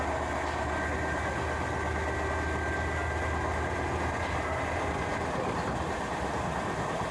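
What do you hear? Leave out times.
Sotetsu 7000 series electric train running on the rails: a steady rumble with wheel clatter.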